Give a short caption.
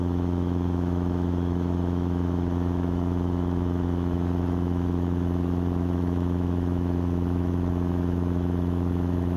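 Aviat Husky bush plane's piston engine and propeller running at takeoff power through the takeoff roll and climb-out: a steady, loud drone.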